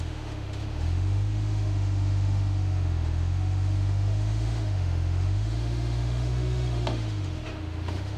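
Rock-crawler trial vehicle's engine revving up and down in long swells. There is a sharp knock about three quarters of the way through.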